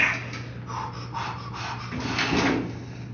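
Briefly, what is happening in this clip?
Gym weight-stack machine worked under a heavy 140-pound load: a few separate knocks and shuffles from the stack and frame, with breaths of effort, over a steady low hum.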